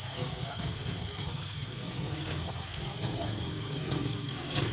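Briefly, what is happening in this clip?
Steady high-pitched drone of insects in the trees, over a low rumble.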